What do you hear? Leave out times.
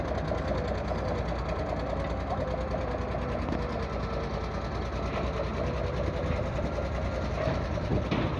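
Caterpillar crawler bulldozer's diesel engine running as the machine drives off a low-bed trailer and moves away along the road.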